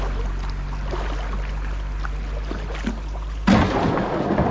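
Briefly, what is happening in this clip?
A plastic kayak gliding in shallow water.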